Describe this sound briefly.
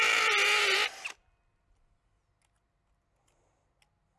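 Tools and hardware being handled, with rattles and clicks.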